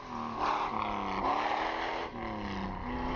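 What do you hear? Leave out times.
V8 engines of swapped off-road Jeeps under hard throttle in snow, held at steady revs for long stretches.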